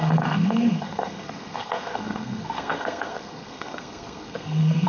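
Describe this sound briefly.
Iodine crystals clicking and rustling as they are scooped into a polythene bag on kitchen scales, with short taps between.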